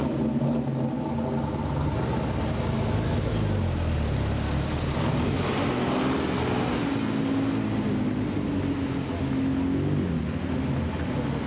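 Engines of classic sports cars pulling away one after another: a Morgan Plus 8's V8 moving off first, then an Austin-Healey. The engine note rises in pitch as the cars accelerate, about three and a half seconds in and again about nine and a half seconds in.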